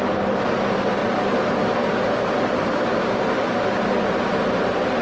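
Steady room tone: an even hiss with a faint low hum from the room's ventilation, with no distinct knocks or steps.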